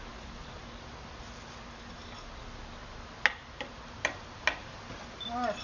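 Four short, sharp knocks a little under half a second apart, over a steady background hum, with a voice starting just before the end.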